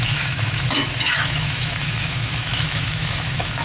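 Shrimp sizzling in a metal pan while a metal spatula stirs them, scraping against the pan a few times: once at the start, twice about half a second in, and once near the end.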